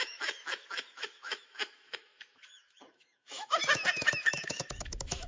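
High-pitched giggling and chattering from a voice, in quick repeated pulses. It breaks off briefly about two and a half seconds in, then starts again louder and denser.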